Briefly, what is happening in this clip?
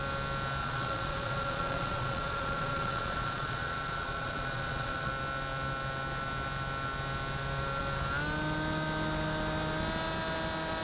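The electric motor and propeller of an FX-61 Phantom flying wing, heard from its onboard camera in flight: a steady whine over a rush of air.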